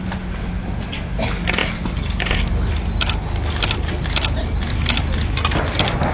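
Camera shutters clicking irregularly, several clicks a second, as the medallists are photographed.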